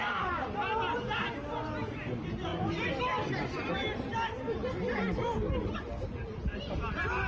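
Several overlapping voices calling out and chattering around a football match in play, with no single clear speaker.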